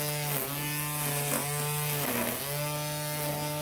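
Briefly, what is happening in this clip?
Battery-powered string trimmer with an auto-feed line head.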